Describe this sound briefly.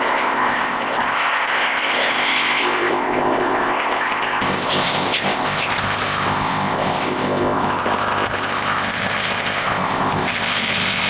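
Heavy earthmoving machinery engines running under load, swelling louder a few times as the machines work.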